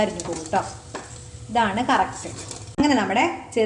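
Green gram vadas sizzling in hot frying oil while a wire spider strainer stirs and scoops them in the pan; a woman's voice talks over it at times.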